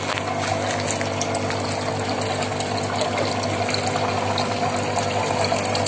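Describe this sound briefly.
Water splashing steadily into a small tarpaulin fish pond from a pump's hose outlet, with a faint steady hum beneath it.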